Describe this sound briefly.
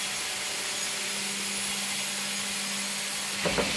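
Vertical band sawmill running steadily, its blade sawing through a log fed on a carriage. The bright cutting hiss comes and goes in two passes, each ending with a short clatter.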